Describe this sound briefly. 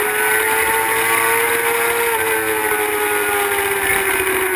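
Sport bike's high-revving engine at track speed, heard on board.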